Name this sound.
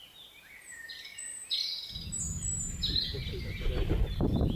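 songbird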